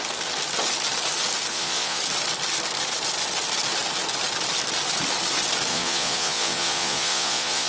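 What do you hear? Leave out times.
Rain striking a car's roof and windscreen, heard from inside the cabin while driving.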